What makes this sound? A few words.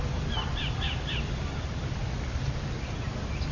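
bird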